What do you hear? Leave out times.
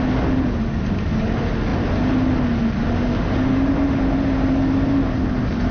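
Ski-Doo 600 ACE snowmobile's three-cylinder four-stroke engine running while riding.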